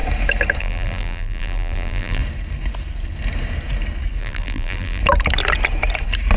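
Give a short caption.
Water sloshing and gurgling around a waterproof action camera as it is dipped into a river and held under the surface.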